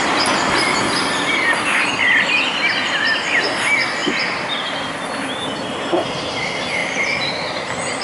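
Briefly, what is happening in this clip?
Dawn chorus of songbirds: many overlapping chirps and short trills.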